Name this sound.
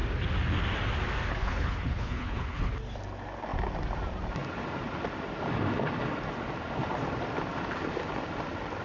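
rumble and booms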